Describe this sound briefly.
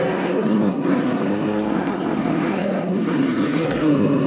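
Drag car engine held at high revs during a burnout on racing slicks.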